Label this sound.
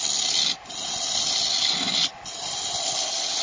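wood lathe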